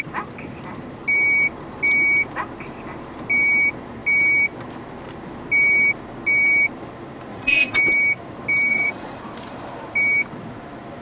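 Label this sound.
reversing alarm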